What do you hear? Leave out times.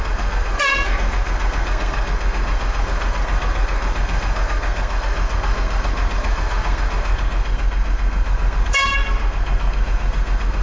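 RC dump truck running with a steady low mechanical drone and a fast fine rattle.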